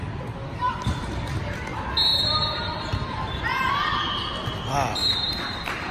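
Indoor volleyball play in a large gym: sharp slaps of the ball being hit, players calling out with one rising shout, and two short, steady referee whistle blasts, one about one and a half seconds in and one near the end.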